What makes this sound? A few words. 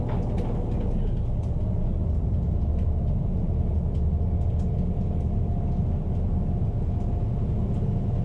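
boat engine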